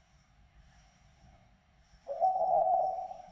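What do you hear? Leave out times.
Caged spotted dove cooing.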